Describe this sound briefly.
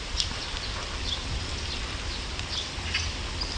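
Outdoor background sound.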